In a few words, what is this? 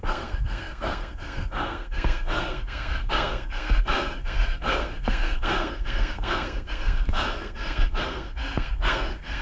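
breathing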